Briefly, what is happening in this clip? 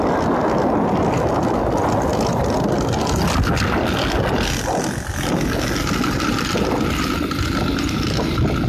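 Wind rushing over a phone's microphone on a moving motorcycle, with the engine running underneath, a steady dense noise throughout.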